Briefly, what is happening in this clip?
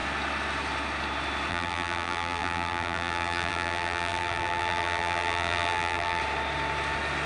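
New Holland T6050 tractor's diesel engine running steadily while ploughing with a four-furrow Kverneland plough, with a thin high whine above the engine note.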